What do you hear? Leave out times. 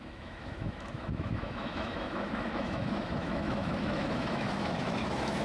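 Steam locomotive and its train passing at speed.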